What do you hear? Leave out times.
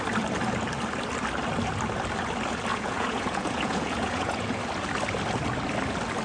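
A small stream spilling over a rock ledge into a pool: steady rushing and splashing water.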